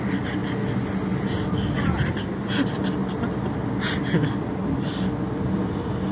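Steady low drone of a ship's engine, with a fishing reel whirring in short spells as a hooked fish is fought on a bent rod.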